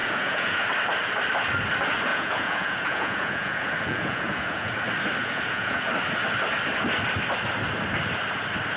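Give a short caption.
Steady running noise of a passenger coach at speed, heard from an open coach window: rumble and rattle, with scattered clicks of the wheels over the rails.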